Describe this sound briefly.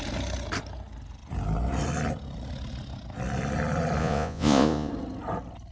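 Tigers growling and roaring in a run of loud, low calls.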